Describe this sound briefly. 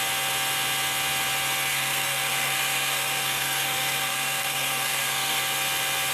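Pneumatic dual-action (DA) sander running steadily: a continuous air hiss with a steady whine and no pauses.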